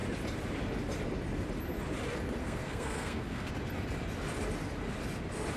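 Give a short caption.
Norfolk Southern coal train's open-top gondola cars rolling past: a steady rumble of steel wheels on rail, with scattered clicks and clatter from the wheels and cars.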